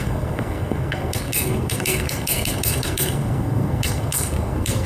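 Ratcheting PVC pipe cutter clicking as its handle is squeezed through 3/4-inch PVC pipe: a run of sharp clicks, about four or five a second, starting about a second in, with a short pause near the end.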